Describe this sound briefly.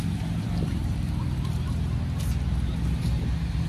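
A car engine running with a steady low exhaust rumble.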